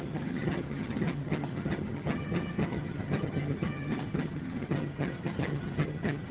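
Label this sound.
marching band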